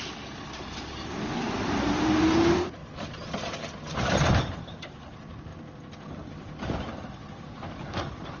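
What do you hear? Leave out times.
Heil Rapid Rail side-loader garbage truck with a natural-gas engine working its automated arm to empty a recycling cart.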